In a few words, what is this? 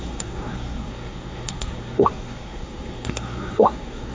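mouse click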